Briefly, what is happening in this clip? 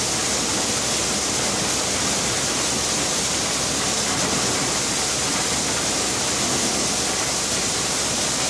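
Tractor-driven corn sheller running steadily under load, a dense rushing hiss of the threshing drum and blower with a low steady engine hum beneath, as maize cobs are fed through.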